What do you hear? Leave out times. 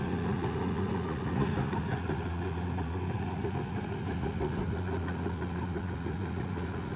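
Caterpillar D6R XL bulldozer's diesel engine running steadily under load as the dozer pushes earth.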